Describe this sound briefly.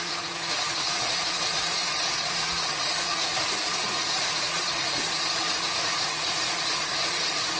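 Countertop blender running steadily at a constant pitch, blending a banana, ice cubes, powders and nut milk into a smoothie.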